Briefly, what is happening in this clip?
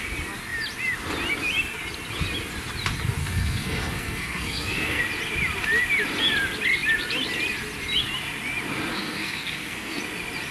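Small birds chirping and singing in many short, quick calls over a steady outdoor hiss.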